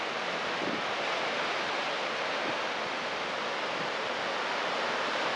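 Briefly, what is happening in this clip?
Ocean surf breaking and washing over a rocky shore.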